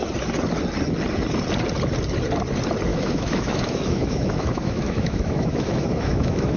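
Wind buffeting the action camera's microphone, with a steady rumble of mountain-bike tyres rolling over a dirt trail.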